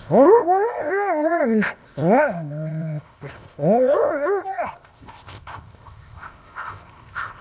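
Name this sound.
dog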